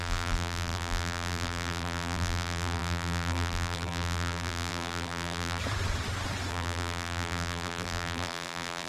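Water from a small rocky cascade running steadily into a stream pool, with a low rumble underneath that cuts out near the end.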